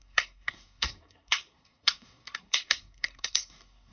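Fabric grille of a JBL Grip Bluetooth speaker being pried off with a pry tool: a quick, irregular run of about a dozen sharp plastic clicks and snaps as the grille's clips pop loose.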